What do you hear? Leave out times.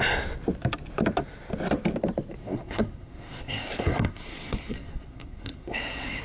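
Knocks, clicks and rustling from handling a freshly landed catfish and a fishing rod in a kayak.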